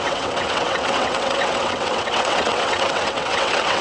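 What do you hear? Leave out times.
Steady rain falling on a car, with tyre noise from the wet road, heard from inside the moving car.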